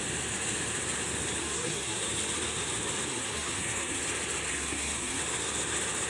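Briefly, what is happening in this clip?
Kuldeep 932 combine harvester cutting wheat: its engine and threshing machinery running with a steady, dense mechanical rumble and clatter.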